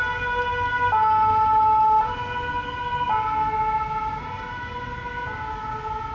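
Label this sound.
siren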